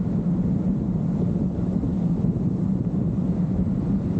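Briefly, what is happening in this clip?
Steady low rumble of a car on the move: road and wind noise, even in level throughout.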